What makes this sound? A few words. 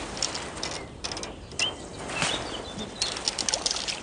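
fish splash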